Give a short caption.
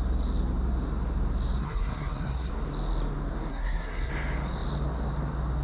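Insects trilling steadily on one unbroken high note, with short high chirps now and then, over a low steady rumble and a few brief rustles.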